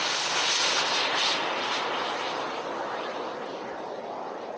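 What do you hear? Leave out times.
Gas-turbine engine of a radio-controlled BAE Hawk model jet running at takeoff power.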